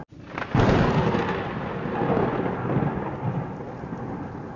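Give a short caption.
Rumbling, thunder-like noise.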